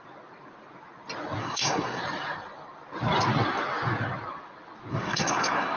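Two small terriers scuffling over a fabric toy: three bursts of rustling and scrabbling with sharp clicks, the loudest click about one and a half seconds in.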